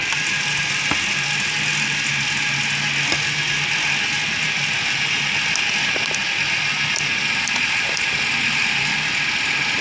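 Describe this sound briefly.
Märklin Köf II model diesel shunter playing its built-in sound while it runs on the track.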